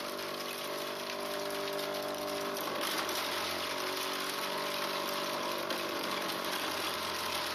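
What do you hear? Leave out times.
The motor driving a homemade wooden corn sheller runs steadily.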